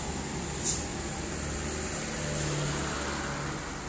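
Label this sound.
truck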